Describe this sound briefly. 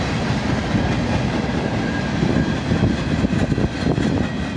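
Steel wheels of a maintenance-of-way train's hopper, flatcars and work car rolling past on the rail: a steady rumble with some clickety-clack and a thin high squeal.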